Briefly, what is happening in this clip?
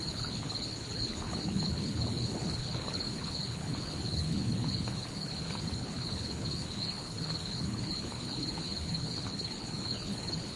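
Steady chorus of insects, a continuous fast-pulsing high trill, over an irregular low rumble.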